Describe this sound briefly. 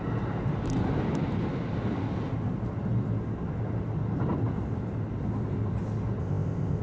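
Running noise of a Kintetsu 12200 series limited express car heard from inside the cabin at speed: a steady rumble of wheels on rail.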